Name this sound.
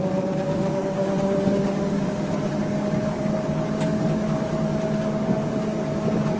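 truck engine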